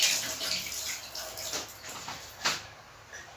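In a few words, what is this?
water tap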